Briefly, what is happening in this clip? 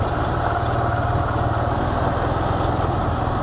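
ATV engine running steadily while riding along a dirt trail, a constant low drone with no change in revs.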